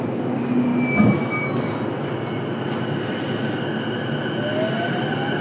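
Inside a JR East E233-series electric commuter car standing at a platform with its doors open: a steady hum and rumble. There is one sharp thump about a second in, and faint steady tones come in about halfway through, with a short rising tone near the end.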